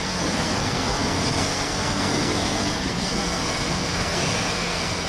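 Steady rush of riding wind and road noise over the helmet microphone, with the Honda CB Twister 250F's single-cylinder engine running at a steady cruise underneath.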